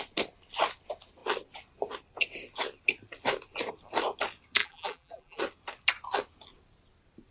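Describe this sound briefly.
Close-miked crunchy chewing of raw beef omasum (cheonyeop).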